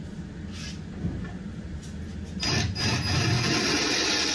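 Cordless drill boring a bolt hole up through the steel underbody of a car, starting suddenly a little under three seconds in and then running steadily as the bit cuts into the metal.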